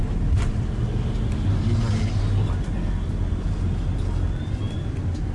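A moving vehicle heard from inside: a steady low rumble of engine and road noise, with a sharp knock about half a second in and a few lighter ticks.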